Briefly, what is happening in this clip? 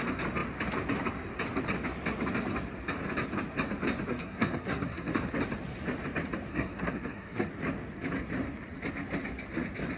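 The Hythe Pier Railway's narrow-gauge electric train running along the pier, its wheels clicking rapidly and steadily over the rail joints.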